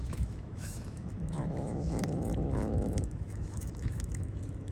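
Kitten making a low rumbling purr, thickening into a rougher rumble for about a second and a half in the middle, with faint clicks throughout.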